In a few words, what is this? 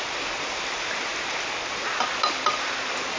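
ambient noise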